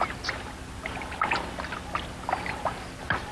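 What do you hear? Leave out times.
Leopards lapping water from a pool.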